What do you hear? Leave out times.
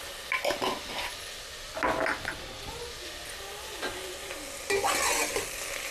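Chopped vegetables sizzling in a stainless steel pot, a steady hiss.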